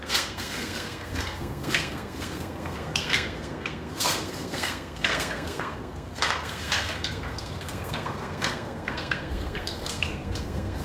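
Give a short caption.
Paper release backing being peeled off a self-adhesive, foil-faced sound-deadening mat, with the mat pressed and rubbed down by hand onto a metal wall panel.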